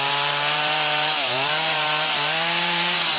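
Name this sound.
chainsaw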